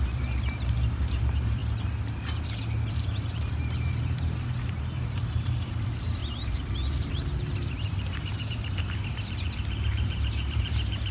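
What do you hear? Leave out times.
Wild birds chirping and singing.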